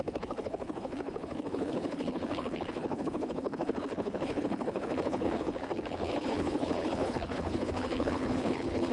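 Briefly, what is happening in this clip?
Helicopter flying, its rotor blades beating in a fast, even chop.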